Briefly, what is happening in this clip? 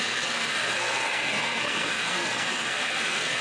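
Liquids poured and ingredients dropped into a steel bowl of flour, with a few light clicks over a steady kitchen hum.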